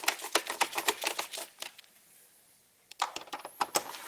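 Ratchet with an 8 mm socket clicking rapidly as the plastic air filter cover screws are driven back in. The clicks stop about two seconds in, pause for about a second, then resume near the end.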